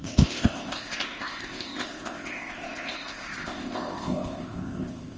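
Audience clapping, with two sharp thumps just after it starts, then dying away near the end.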